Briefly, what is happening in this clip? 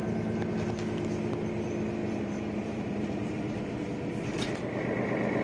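Mercedes-Benz Citaro O530 city bus's OM457 straight-six diesel engine, with its ZF Ecomat 5HP automatic gearbox, running under way as heard inside the passenger cabin, its note shifting in pitch a few times. A few short knocks come through now and then.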